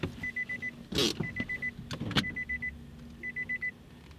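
Car's warning chime: rapid high beeps in bursts of about six, the bursts repeating about once a second, with a steady low hum beneath. A few clicks and a short rustle about a second in come from the driver unbuckling the seatbelt and moving in the seat.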